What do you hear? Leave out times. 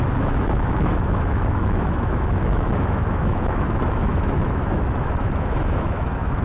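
Motorcycle engine running steadily at road speed, heard from the rider's seat under a loud, even rush of wind and road noise.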